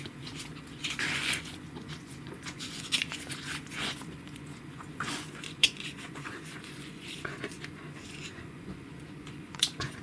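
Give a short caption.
Pembroke Welsh corgi licking and chewing medicine out of a small plastic cup held in a hand: a run of irregular wet smacks and mouth clicks, with a few sharper clicks standing out.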